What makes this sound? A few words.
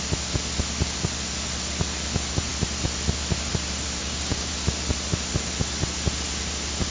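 electrical hum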